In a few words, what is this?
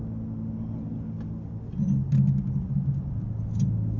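car engine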